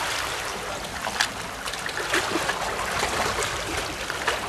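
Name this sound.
water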